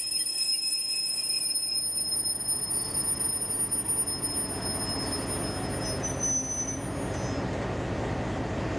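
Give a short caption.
Train wheels squealing on the rails.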